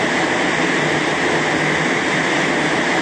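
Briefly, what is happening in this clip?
Loud, steady rush of high-speed air from a wind-test blower driving against a fence panel, with no let-up or change in strength.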